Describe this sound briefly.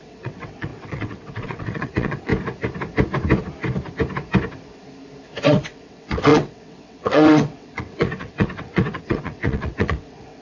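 Stick blender's metal head worked around by hand in a plastic pitcher of hot lye solution and soap oils, melting the hard butters (heat transfer method): irregular clicks and knocks against the pitcher.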